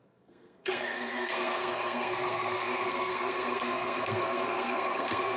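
KitchenAid stand mixer motor driving a Fresh Prep slicer/shredder attachment, starting abruptly about a second in and then running steadily with a constant whine as it shreds Gruyere cheese.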